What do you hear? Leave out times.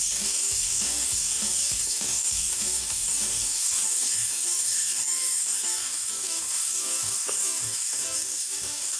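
Fish balls frying in hot oil in a wok, sizzling steadily.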